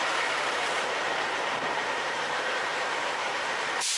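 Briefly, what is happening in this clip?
Steady noise of idling diesel semi trucks around a truck-stop fuel island, with a faint steady hum.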